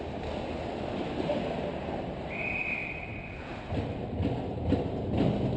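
A referee's whistle gives one steady blast of about a second, starting about two seconds in, over the rink noise of skates and sticks on the ice with a few short knocks.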